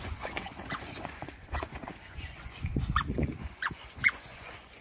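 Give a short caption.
Two otters playing in a pool.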